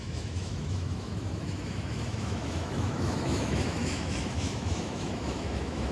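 Freight train tank cars rolling past close by: a steady rumble of steel wheels on rail, with clicks from the wheels crossing rail joints in the middle.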